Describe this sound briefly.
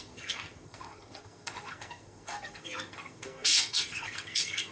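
Budgerigar chattering: a rapid, scratchy warble of high chirps and clicks.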